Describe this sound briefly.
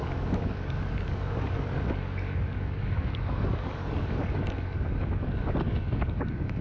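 Motor scooter riding on wet roads: a low engine drone under gusty wind rumble on the microphone.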